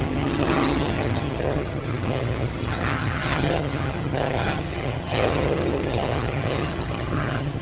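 Several Supercross dirt bikes running on the stadium track, their engines revving up and down over one another over a steady rumble.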